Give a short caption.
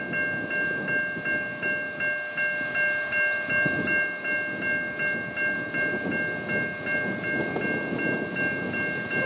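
Approaching diesel freight train.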